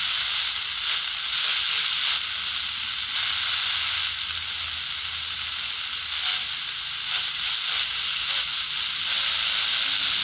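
Static hiss from an Atlanfa pocket multi-band radio's speaker as its dial is tuned across the medium-wave band between stations, with a low hum underneath.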